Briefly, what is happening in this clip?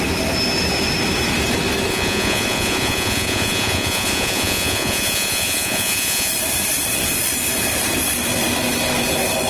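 Coal hopper cars rolling past, their wheels squealing in long, high, steady tones that drift slightly in pitch over the constant rumble and clatter of steel wheels on rail.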